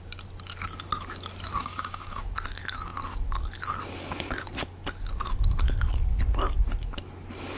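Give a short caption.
A person chewing crunchy snack food very close to a microphone: a run of many small crunches and mouth clicks as it is chewed.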